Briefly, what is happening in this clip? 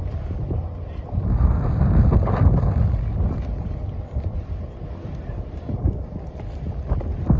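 Wind buffeting the phone's microphone outdoors.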